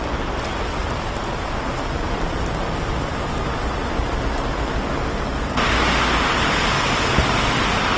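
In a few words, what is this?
rain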